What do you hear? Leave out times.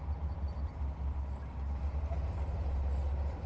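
Diesel engine of a heavy earthmoving machine running, a deep continuous rumble that swells and eases.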